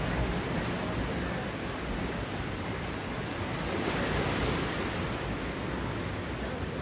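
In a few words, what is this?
ocean waves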